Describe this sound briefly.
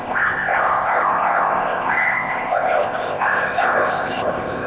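A dog barking again and again, each bark smeared by the echo of a large hall.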